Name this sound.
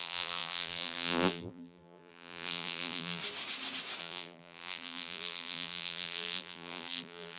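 sanding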